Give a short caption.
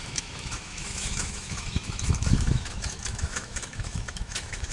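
Footsteps on a paved path, recorded while walking.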